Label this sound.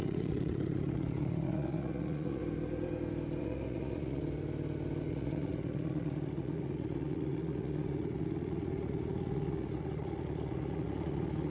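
motorcycle exhaust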